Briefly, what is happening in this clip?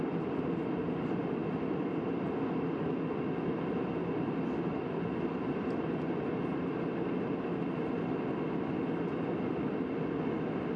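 Steady airliner cabin noise in flight: the engines and rushing air heard from inside the cabin.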